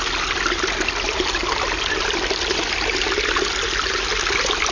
fourth pond, piramida, maribor - in need for a poema
Maribor, Slovenia, 21 February 2014